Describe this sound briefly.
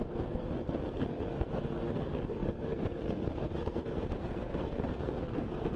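Sport bike's 600cc inline-four engine at highway cruise under a steady rush of wind and road noise.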